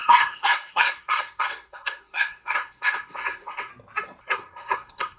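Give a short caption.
A loud cry.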